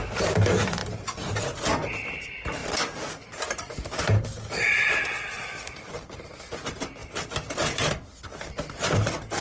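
Galvanized sheet-metal vent pipe being pushed and twisted by hand onto a furnace flue fitting: repeated metal clicks and knocks, with short scraping squeaks of metal on metal about two seconds in, near the middle and again near the end.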